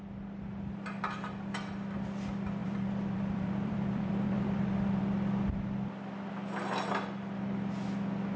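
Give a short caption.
Arc welding on steel railing tubing: a steady crackle over a low hum.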